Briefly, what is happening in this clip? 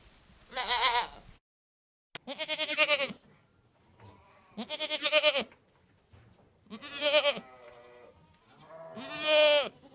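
Goats bleating.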